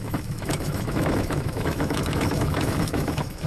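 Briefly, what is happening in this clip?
A loaded sit-on-top kayak dragged across grass, the gear inside rattling and clattering in irregular clicks, over a steady low hum.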